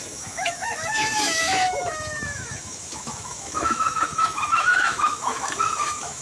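Chickens: a rooster crowing once, about two seconds long, starting a little under a second in, then a choppy run of clucking a few seconds later.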